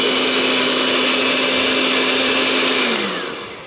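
Electric hand mixer running steadily with its beaters in a bowl of egg whites whipped to stiff peaks. About three seconds in it is switched off and the motor winds down, its hum falling in pitch.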